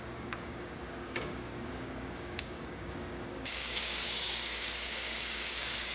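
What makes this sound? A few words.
running water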